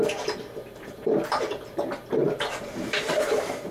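A man gulping water from a large plastic bottle: three swallows about a second apart, then a softer sound near the end as he stops drinking.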